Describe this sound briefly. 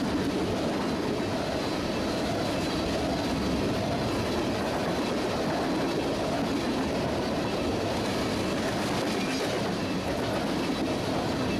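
Empty railroad tank cars of a CSX oil train rolling past close by: a steady, loud rumble of steel wheels on the rails, with no break.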